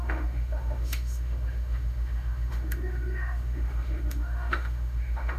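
Orthodontic debonding pliers popping metal braces brackets off the teeth: a few sharp, separate clicks over a steady low hum.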